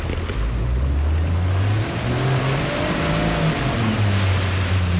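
Off-road truck engine revving, rising in pitch about two seconds in and easing off again, over a loud, steady rushing noise.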